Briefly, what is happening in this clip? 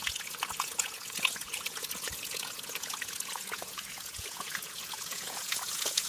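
Water from a spring-fed garden waterfall trickling and splashing onto stones and pebbles.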